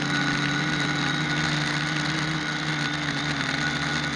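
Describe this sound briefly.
Brushless motors and propellers of a Deadcat-frame quadcopter whirring steadily in flight. The pitch dips and recovers a few times with throttle, and a thin steady high whine runs above it.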